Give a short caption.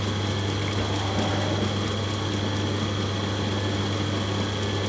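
Clicks and knocks as a small stainless steel nut is set and tightened in a three-jaw lathe chuck.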